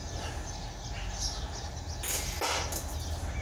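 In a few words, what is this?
slingshot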